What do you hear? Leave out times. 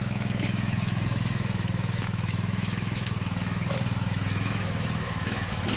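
Custom mini bike's small engine with a custom exhaust, running steadily at a loud, even note.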